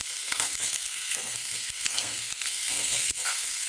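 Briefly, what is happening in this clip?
Freshly washed, still-wet moringa (drumstick) leaves sizzling in hot oil in a kadai, with a spoon scraping and clicking against the pan as they are stirred.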